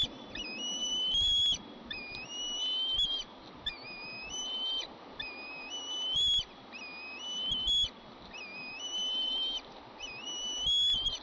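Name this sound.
eaglet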